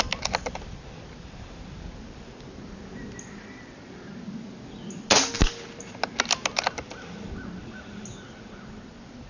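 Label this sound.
air rifle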